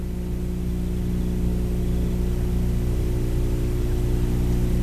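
Steady electrical mains hum with its overtones under a constant hiss, the background noise of the raw production audio track, with no distinct sound event.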